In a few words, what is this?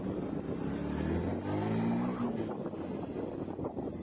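motorcycle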